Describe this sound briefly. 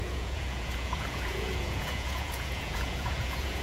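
Outdoor pond ambience: light water splashing and trickling as a Muscovy duck bathes, over a steady low rumble of wind on the microphone, with a few faint bird chirps.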